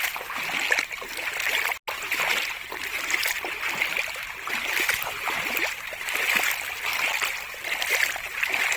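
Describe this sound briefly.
Shallow floodwater rushing and babbling over a submerged path, a continuous splashing flow.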